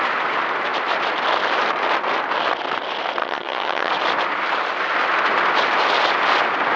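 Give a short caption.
Wind noise from air rushing past an RC glider's onboard camera in gliding flight.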